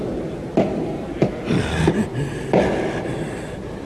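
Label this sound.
knocks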